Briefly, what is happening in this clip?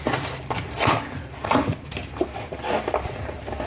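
Kraft paper mailer being peeled open along its adhesive flap and handled, a run of irregular paper rustles and sharp crackles, with a plastic pouch slid out of it.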